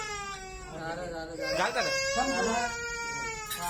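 Toddler crying in long wails that slowly fall in pitch, with a short rising gasp between the two wails about two seconds in. He is crying just after a foreign body has been taken out of his nose.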